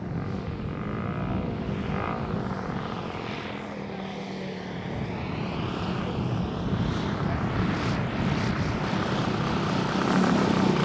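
Engine and propeller of a radio-controlled Yak 55M aerobatic model plane in flight, the note wavering up and down in pitch as it manoeuvres. It grows louder over the last couple of seconds as the plane comes in low over the grass to land.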